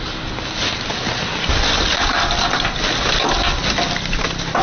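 Lump charcoal pouring from a sack into a metal barrel grill, the pieces clattering against each other and the grill. The clattering picks up about two seconds in.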